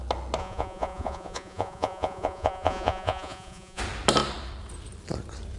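Light taps of a wooden hammer handle on an aluminium piston crown, about five a second, driving the ringed piston out of a ring compressor into the G4KD engine's cylinder bore. The tapping stops about three seconds in, when the piston is home, and a couple of louder knocks follow about a second later.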